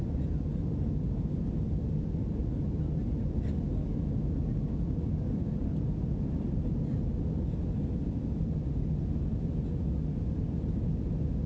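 Airbus A320 cabin noise in flight, heard from a window seat: a steady low rumble of engines and airflow, with a faint high whine over it.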